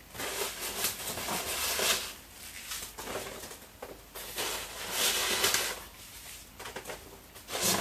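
Foam packing peanuts rustling in a cardboard box as handfuls are scooped out and dropped into a plastic bag, in several irregular bursts.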